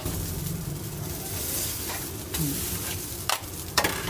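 Chicken pieces sizzling on a flat griddle, with a few sharp metal clacks as steel spatula blades chop the meat against the hot plate, most of them near the end.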